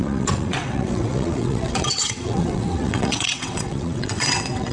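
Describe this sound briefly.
Ice cubes clattering and clinking as a metal scoop digs them out and drops them into two glass tumblers.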